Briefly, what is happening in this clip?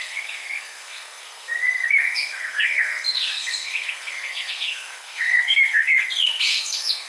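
Small birds chirping and twittering in repeated bursts of short, high calls.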